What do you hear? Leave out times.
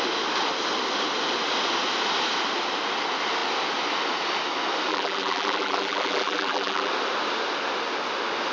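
Rough, storm-driven sea surf churning and breaking around coastal rocks.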